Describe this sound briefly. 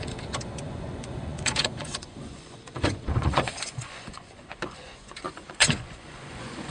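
Inside a Dodge pickup's cab.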